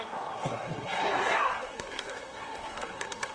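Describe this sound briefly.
Footballers shouting to one another across the pitch in an empty stadium.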